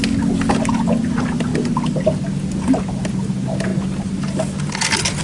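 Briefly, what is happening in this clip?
Water lapping and trickling against an aluminum fishing boat's hull over a steady low hum.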